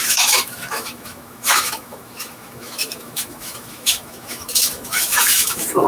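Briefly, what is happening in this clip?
Paper envelopes being handled and counted.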